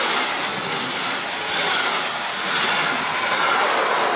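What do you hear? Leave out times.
Regional-Express train of red double-deck coaches approaching and running past at speed.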